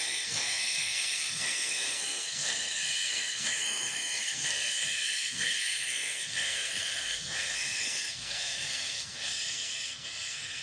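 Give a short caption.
Reading & Northern #425, a Baldwin 4-6-2 Pacific steam locomotive, hissing loudly as it vents steam, with regular knocks under the hiss.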